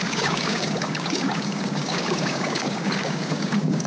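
Shallow water sloshing and splashing around a wading angler's legs, with irregular small clicks, and a few louder knocks about three and a half seconds in as he handles gear on a plastic kayak.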